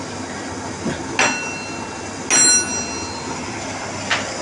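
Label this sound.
spoon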